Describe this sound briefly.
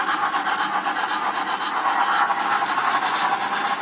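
HO scale model steam locomotives and passenger cars running on the layout: a steady steam-like hiss from the locomotives' sound with running noise on the track and a few faint ticks.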